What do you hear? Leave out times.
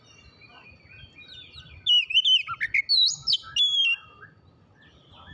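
Oriental magpie-robin singing.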